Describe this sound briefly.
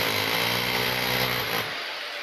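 Corded electric demolition hammer chiselling up a tiled floor: a steady motor drone over rapid hammering, the pitch dipping briefly under load.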